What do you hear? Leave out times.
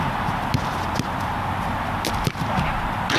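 Soccer balls being struck by a player in Nike Mercurial Vapor 15 Elite boots on artificial turf: a string of sharp kicks and ball impacts at uneven intervals, some much louder than others.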